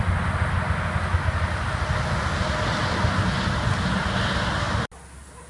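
Low, gusty rumble of wind buffeting the microphone outdoors, which stops abruptly about five seconds in, leaving only a faint background.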